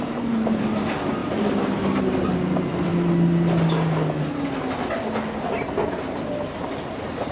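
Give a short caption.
Inside a 1996 Scania CN113ALB articulated city bus on a wet road: steady road and tyre noise, with a drivetrain whine that falls in pitch as the bus slows to a stop.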